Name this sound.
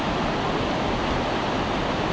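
rushing noise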